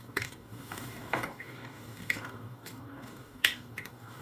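Plastic clicks and knocks of a camera cage being fitted by hand onto a small flexible tripod's ball-head mount: about five separate clicks, the sharpest about three and a half seconds in.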